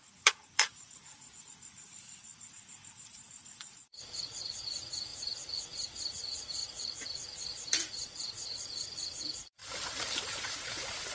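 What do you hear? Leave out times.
Water poured from a bowl over a bather, splashing and trickling down.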